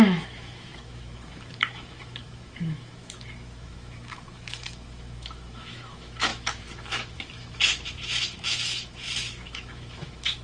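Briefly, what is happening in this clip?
Close-up eating of head-on shrimp.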